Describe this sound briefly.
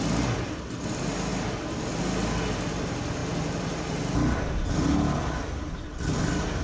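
A 150cc GY6 scooter's single-cylinder four-stroke engine runs unevenly just after starting, its revs rising and falling; the engine starts but won't settle into an idle.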